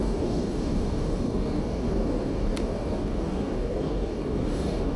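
Steady rush of river water pouring over a low weir. One sharp click about three seconds in.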